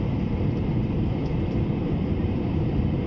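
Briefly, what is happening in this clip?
Steady cabin noise of a jet airliner on final approach: the engines and rushing airflow heard inside the cabin as an even low rumble.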